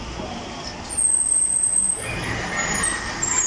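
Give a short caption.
City buses and a trolleybus in street traffic.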